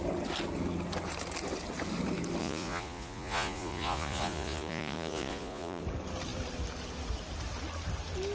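Shallow creek water running over a stony bed, with wind buffeting the microphone. Sharp clacks of stones knocking underfoot come through it a few times, the loudest about half a second in and again a little over three seconds in.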